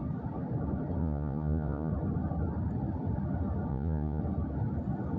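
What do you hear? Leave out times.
Steady low rumble of road and engine noise heard from inside a moving vehicle.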